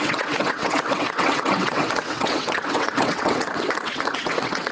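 A small group of people applauding steadily, many hands clapping at once.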